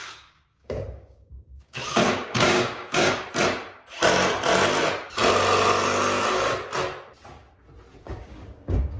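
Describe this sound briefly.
Cordless drill driving screws into wood.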